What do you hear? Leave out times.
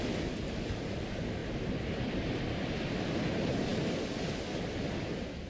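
Ocean waves breaking and washing back.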